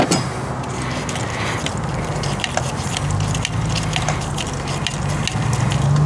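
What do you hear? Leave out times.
Ratchet clicking on a long extension as a spark plug is backed out of the Corolla XRS's 2ZZ-GE engine.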